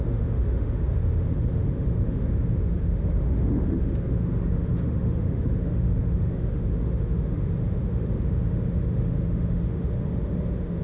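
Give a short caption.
Lawn mower engine running steadily: a low, even drone with a constant high hiss over it.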